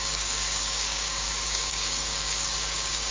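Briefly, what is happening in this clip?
Steady high-pitched hiss of a night insect chorus.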